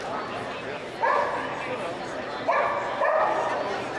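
A dog barks three times, once about a second in and then twice in quick succession near the end, over a background of crowd chatter.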